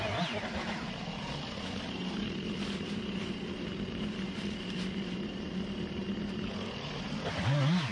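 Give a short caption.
Gas string trimmer engine running while cutting through vines and brush, its throttle repeatedly opened and eased off so the pitch keeps rising and falling.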